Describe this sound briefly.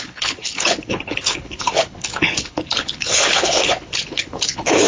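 Eating sounds of two people: slurping and chewing glutinous rice balls (tangyuan) in soup from spoons.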